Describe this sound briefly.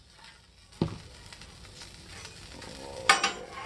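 Corn-tortilla taco frying on a hot Blackstone steel flat-top griddle, sizzling and slowly getting louder.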